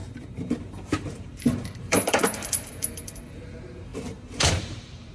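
Loose steel engine parts clinking and clanking while timing gears are being removed: scattered light clicks, a cluster of ringing metallic strikes near the middle, and one louder single knock about four seconds in.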